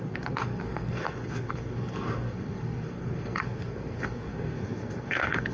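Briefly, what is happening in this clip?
Plastic dog treat-puzzle toy clicking and clattering as a dog noses its sliding covers and bone-shaped blocks about: irregular light clicks and knocks, with a few short clusters of rattling.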